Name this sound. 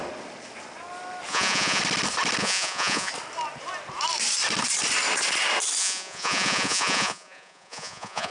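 airsoft gun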